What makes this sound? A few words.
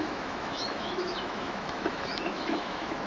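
finch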